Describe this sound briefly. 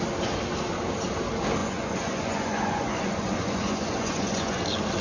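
Engine lathe running and turning a large steel shaft, the cutting tool scraping steadily along the steel.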